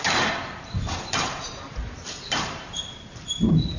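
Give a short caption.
Squash rally.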